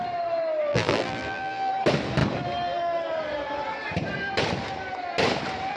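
Firecrackers packed inside burning Dussehra effigies going off in sharp bangs, about seven of them, roughly one a second. They sound over a held whistling tone that slowly falls in pitch.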